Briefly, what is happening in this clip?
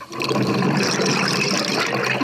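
Scuba diver breathing on an open-circuit regulator underwater.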